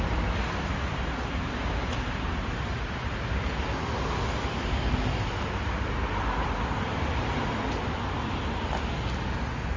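Steady outdoor background noise, a low rumble with a few faint clicks, cutting off abruptly near the end.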